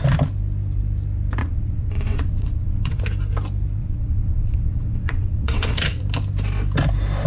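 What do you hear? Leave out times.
Small clicks and taps from handling an iPhone 7 logic board and jumper wire on a work mat, over a steady low electrical hum.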